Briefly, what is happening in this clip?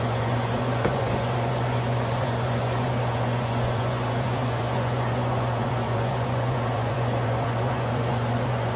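Steady hum of a running fan with a strong low drone, unchanging throughout.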